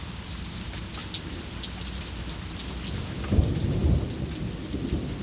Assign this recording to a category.
Soundscapes > Nature